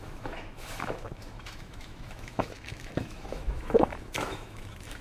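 Light handling noise: scattered small clicks and taps as a small can of chili sauce and a drinking glass are handled. It ends in a sharp click as a finger pulls at the can's ring-pull lid.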